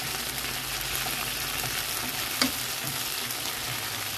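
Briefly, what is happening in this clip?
Chopped kimchi frying in oil in a pan, a steady crackling sizzle as it is stirred with chopsticks.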